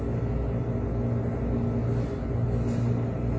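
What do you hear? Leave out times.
A steady low machine hum with a constant droning tone.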